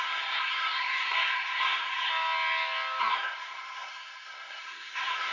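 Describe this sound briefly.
Locomotive air horn on the lead unit, BNSF 1691, an EMD SD40-2, sounding a series of long blasts with shorter ones between: the warning sequence for a grade crossing as the train approaches.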